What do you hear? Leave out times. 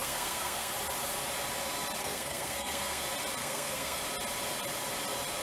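HVLP spray tan machine running as its gun sprays tanning solution onto an arm to contour it: a steady rushing hiss of blown air with a faint high whine.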